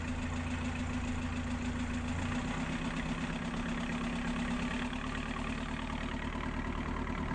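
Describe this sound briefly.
A small wooden fishing boat's engine running steadily, a low hum whose note shifts slightly a few times as its speed changes.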